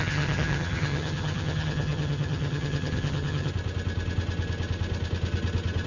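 A small fishing boat's engine running steadily, a low hum with a fast, even pulse.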